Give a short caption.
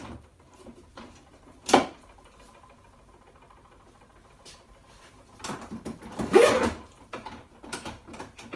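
Bar clamps being worked on a glue-up of Douglas fir boards: bouts of rattling, clicking and knocking as the clamp handles are turned and the jaws shifted against the wood, with quiet gaps between and one lone sharp click part way through.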